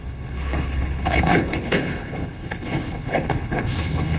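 Light clicks and taps of a screwdriver and a cap screw with its washer being started into a motorcycle's plastic trim, with one sharp click about two seconds in.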